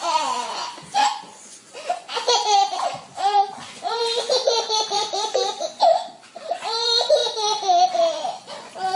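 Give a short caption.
Baby laughing in repeated bursts of belly laughter.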